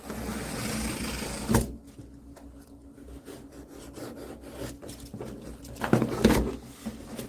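A utility knife slitting the packing tape on a cardboard box, a rasping cut for about two seconds that ends in a sharp click, then lighter scraping along the tape. Near the end the cardboard flaps are pulled open with a few knocks and rustles.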